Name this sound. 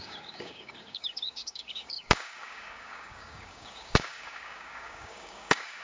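rifle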